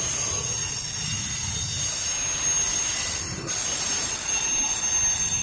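Double-stack container freight train rolling past, the loud steady rumble of its cars overlaid with a thin, high-pitched squeal of wheels on the rails.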